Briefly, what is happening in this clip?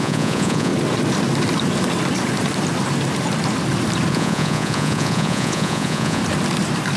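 Steady rain falling in a thunderstorm, with scattered single drops ticking through the steady patter.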